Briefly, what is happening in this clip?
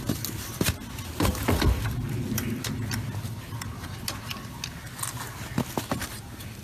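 Scattered clicks and knocks of a hose coupling and plastic valve being handled at the bottom outlet of a sap tote.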